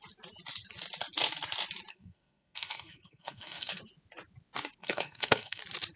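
Adhesive tape being peeled off a jewelry card while paper packaging crinkles, freeing a small chain necklace. The sound comes in irregular tearing and rustling bursts, with a short pause partway through.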